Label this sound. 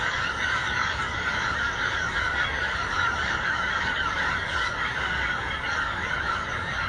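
goose flock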